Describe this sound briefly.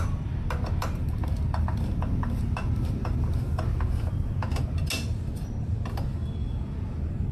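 Steel screwdriver working the screws of a UPS's sheet-metal battery bracket: scattered sharp metallic clicks and clinks.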